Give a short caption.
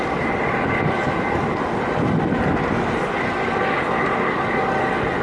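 Steady drone of a boat's engine with faint whining tones, alongside water wash. Wind buffets the microphone now and then.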